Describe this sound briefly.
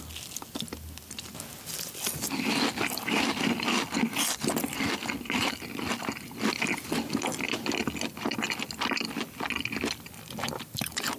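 Close-miked crunching and chewing of a sauce-dipped deep-fried cheese ball with a crisp glutinous-rice crust.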